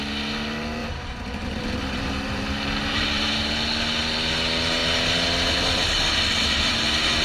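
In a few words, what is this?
motorcycle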